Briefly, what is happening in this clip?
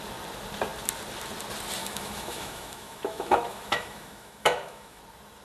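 Light metal clicks and knocks from a frying pan and a metal ring mould being handled and lifted off a gas stove's grate.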